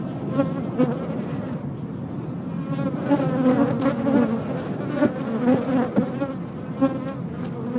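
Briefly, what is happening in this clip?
Many bees buzzing close by: a dense drone of overlapping wingbeat tones that swells and fades, with a few sharp ticks.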